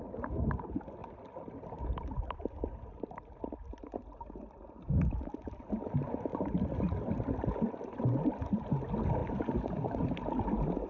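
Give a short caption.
Sea water heard through a camera held underwater: a muffled, fluctuating rumble and gurgling with many scattered clicks and crackles.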